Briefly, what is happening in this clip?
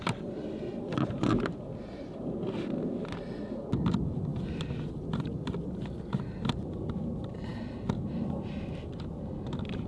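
Ratcheting hand crimper clicking and snapping as metal ferrules are crimped onto solar cable ends.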